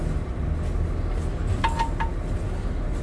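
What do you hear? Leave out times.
A wrench and socket clink against the bolts of a new clutch pressure plate on an Isuzu 4HK1. There are a few sharp metallic clinks, each with a short ringing tone.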